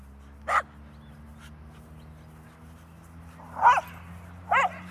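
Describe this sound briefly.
Dogs barking during rough play.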